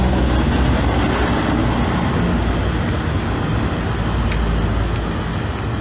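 A motor vehicle's engine running close by, a low rumble that slowly fades away.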